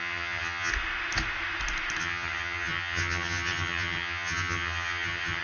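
Typing on a computer keyboard: irregular key clicks in quick runs, starting about half a second in, over a steady background hiss.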